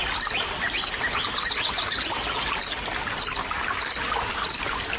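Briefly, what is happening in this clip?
Running water trickling and babbling steadily.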